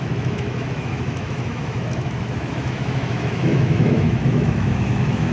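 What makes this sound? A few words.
machine rumble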